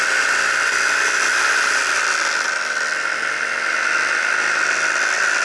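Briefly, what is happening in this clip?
Paramotor engine and propeller running steadily in flight, with a steady high whine over the engine note.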